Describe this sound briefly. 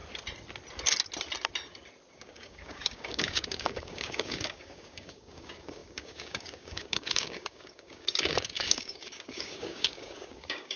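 Metal climbing hardware clinking and rattling, with irregular knocks and rustling.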